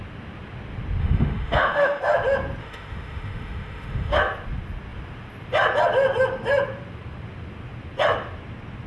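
A dog barking over and over in bursts: a quick run of barks about one and a half seconds in, a single bark near the middle, another quick run of barks a little later, and one last single bark near the end.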